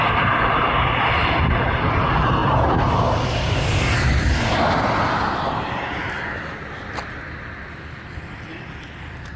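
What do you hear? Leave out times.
Highway traffic passing.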